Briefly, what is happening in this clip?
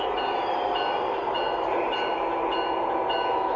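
Lionel O gauge Amtrak Acela model train running on three-rail track: a steady rumble of wheels and motors.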